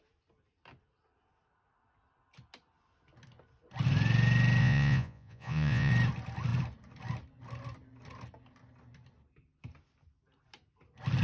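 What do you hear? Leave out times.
Electric sewing machine stitching through a layered denim quilt square in short runs, its motor whining up in pitch as each run starts.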